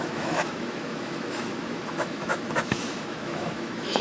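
Noodler's Tripletail fountain pen nib scratching faintly across lined paper in a run of short strokes as it draws loops.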